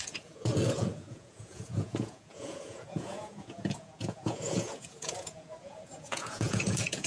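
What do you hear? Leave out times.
Irregular clicks and light knocks of a laser-printer fuser unit's plastic gears and metal frame being handled and worked on by hand, with a few sharper clicks and some scraping between them.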